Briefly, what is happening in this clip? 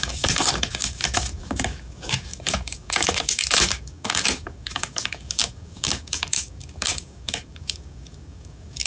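Thin clear plastic sleeve crinkling and rustling in irregular bursts as a cardboard-backed packet is handled and slid into it, with short tearing-like peels of tape.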